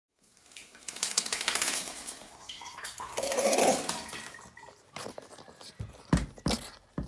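Yorkshire terrier shaking its wet coat: a rapid flapping rattle of ears and fur, with water spraying off, coming in two bouts and loudest about three and a half seconds in. A few short sharp thumps follow near the end.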